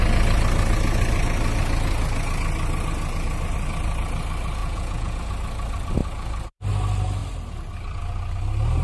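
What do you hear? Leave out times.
Loud, steady engine sound with a low running drone and mid-pitched tones, changing abruptly in character a few times.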